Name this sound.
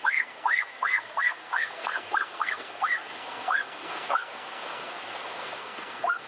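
animal calls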